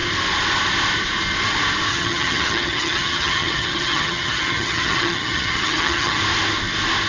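2005 Arctic Cat F6 EFI snowmobile's two-stroke engine running steadily at trail speed, heard from on board. An even, loud rushing noise lies over it.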